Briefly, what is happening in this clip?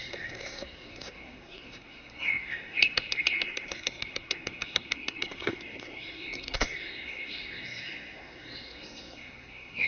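Birds singing in repeated short phrases of rapid high chirps.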